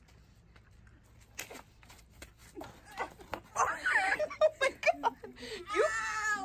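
A few faint knocks, then about three and a half seconds in loud laughter and shrieks from young women as one of them tumbles onto the paving.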